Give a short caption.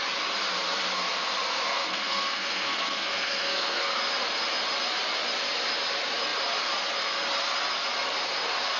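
Household vacuum cleaner running steadily, a constant rush of air with a faint steady whine from its motor.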